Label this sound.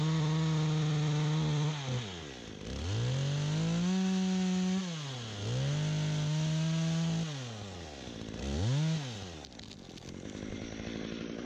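chainsaw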